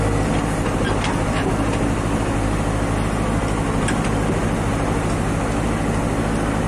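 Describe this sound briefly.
Komatsu mini excavator's diesel engine running steadily as the boom and bucket are worked.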